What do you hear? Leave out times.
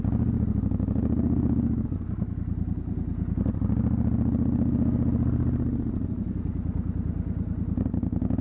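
Triumph Scrambler 1200 XC's parallel-twin engine running at low revs, its pitch rising and falling several times as the rider rolls on and off the throttle.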